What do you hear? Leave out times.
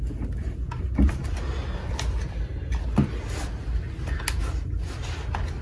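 Light clicks and scrapes of a steel pick and gloved fingers prying a small spring clip out of a Harley-Davidson flathead's ignition points housing, with a few sharper metal ticks, over a steady low hum.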